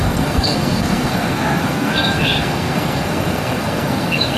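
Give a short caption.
Small birds chirping in short, quick clusters.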